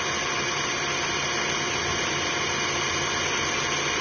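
Cordless drill running steadily, drilling out the head of a corroded, rounded-out screw. The soft corroded metal is cutting quickly and easily.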